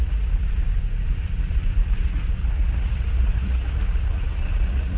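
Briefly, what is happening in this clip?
Steady low rumble inside the cabin of a Land Rover Freelander 1 TD4 as it drives slowly along a rough, muddy green lane. The diesel engine and the running gear sound over the uneven track.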